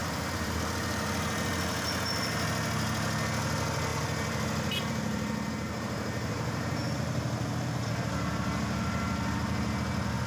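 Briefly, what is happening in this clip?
Small tandem road roller's engine running steadily as the double-drum roller compacts fresh asphalt.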